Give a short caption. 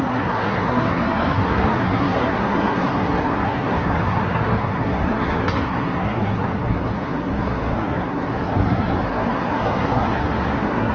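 Steady road traffic noise.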